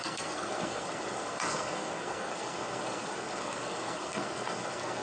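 Pot of pork menudo stew simmering on the stove with a steady bubbling hiss, while a plastic spoon stirs it, giving a few clicks against the pot; the sharpest click comes about one and a half seconds in.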